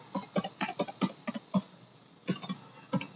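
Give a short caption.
Typing on a computer keyboard: a run of faint, irregularly spaced key clicks as an email address is entered.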